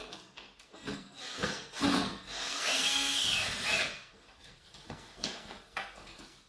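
Scattered knocks and scrapes of boards being handled. About two and a half seconds in, a handheld power tool's motor spins up with a whine, runs for about a second and a half, and winds down.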